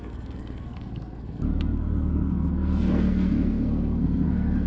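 Small boat's motor starts running about one and a half seconds in and holds a steady low hum, with a brief rush of splashing water around three seconds in.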